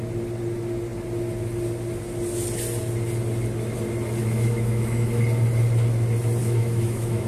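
Steady low mechanical hum with a few held tones, growing slightly louder past the middle, with a brief faint hiss about two and a half seconds in.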